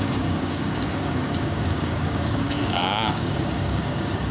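Egg frying in hot oil in a wok, a steady sizzling hiss. A brief voice cuts in about two and a half seconds in.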